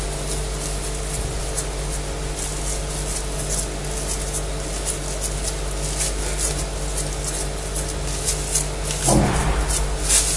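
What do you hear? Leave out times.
Hands rubbing, pressing and rolling semolina dough on a granite countertop: faint scattered rustles and taps.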